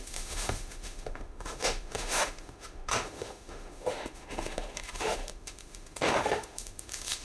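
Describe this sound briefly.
A Topps Supreme baseball card box being opened by hand and the foil pack inside torn and crinkled: irregular tearing and rustling.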